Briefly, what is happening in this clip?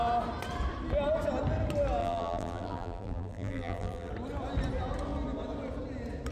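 Badminton play in a large gymnasium: repeated sharp racket hits on the shuttlecock and footfalls on the wooden court.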